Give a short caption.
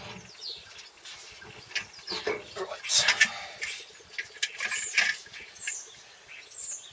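Metal clinks and knocks as a new clutch plate and clutch cover are handled and offered up to an engine flywheel.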